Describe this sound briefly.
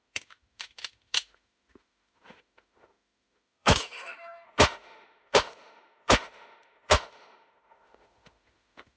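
Pistol fire during a competition stage.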